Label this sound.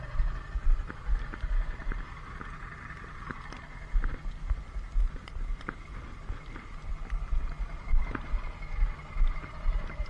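footsteps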